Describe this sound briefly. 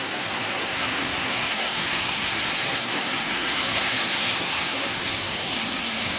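Waterfall pouring into a rock pool: a steady, unbroken rushing of falling water.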